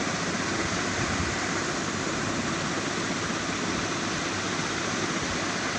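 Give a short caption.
Steady hiss of background noise at an unchanging level, with no distinct sounds in it.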